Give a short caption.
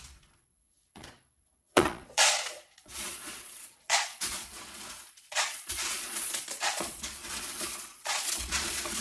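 Black plastic housing parts of a Melitta CI Touch coffee machine clattering and scraping as they are worked loose by hand.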